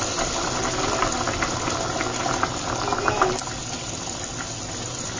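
Hot water poured from a kettle into a pot of hot tomato sauce, the liquid splashing and bubbling faintly. The pouring stops a little under three and a half seconds in, leaving the pot simmering quietly.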